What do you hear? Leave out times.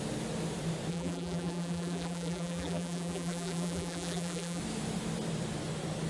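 Steady hiss of a gravity-feed paint spray gun, over a steady low hum from the paint booth's air handling.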